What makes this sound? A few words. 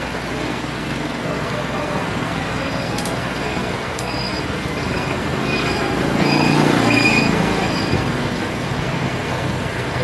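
engine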